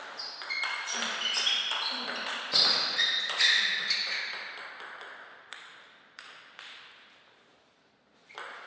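Table tennis rally: quick sharp clicks of the ball off rubber paddles and the table, each with a high ringing ping, for about five seconds. This is followed by a few scattered bounces as the ball drops to the floor after the point ends.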